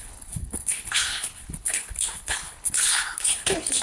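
Irregular sharp hand clicks and slaps, about half a dozen spread over a few seconds, from hands moving quickly close to the microphone.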